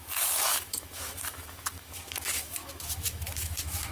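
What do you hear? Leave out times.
Masking tape being pulled and torn off a freshly spray-painted model locomotive body, in short ripping strokes.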